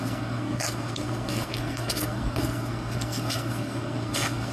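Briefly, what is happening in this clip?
Trading cards being slipped into plastic sleeves by hand.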